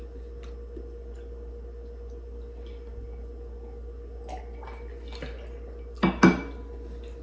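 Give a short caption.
Drinks being sipped from glass tumblers over a faint steady hum of room tone, with a few light ticks.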